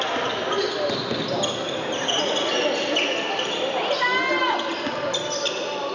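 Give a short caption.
Basketball game in a gym: many spectators talking at once, echoing in the large hall, with a basketball bouncing on the hardwood court and sharp short knocks throughout.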